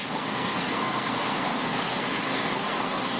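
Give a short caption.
Steady rain falling on a wet street, an even hiss.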